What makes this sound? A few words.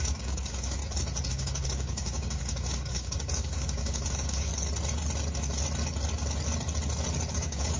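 car engine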